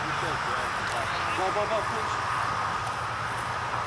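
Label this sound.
shouting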